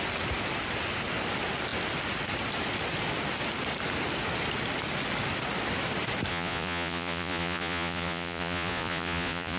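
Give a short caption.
Steady rain falling on rainforest ferns and foliage, an even patter with a few sharper drips standing out.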